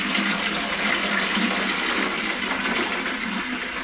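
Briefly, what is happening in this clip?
Soaking water poured from a stainless steel bowl of soaked soybeans into a plastic watering can.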